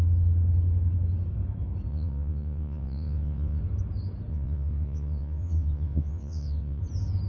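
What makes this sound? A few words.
diesel locomotive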